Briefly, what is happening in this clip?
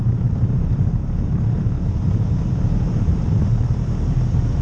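Side-by-side UTV engine running steadily at trail speed, a low even drone, with tyre and road noise from the gravel trail.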